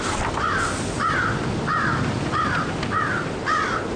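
A bird calling over and over in an even series, a little under two calls a second, against a steady background hiss. A single sharp click comes about half a second in.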